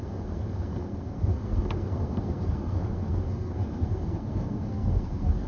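Low, steady road and engine rumble inside a moving Mercedes-Benz car's cabin, picked up by a dashcam, with a single click about one and a half seconds in.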